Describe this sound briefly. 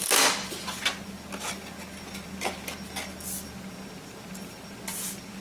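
Paper and card being handled and moved on a tabletop: scattered rustles and light taps.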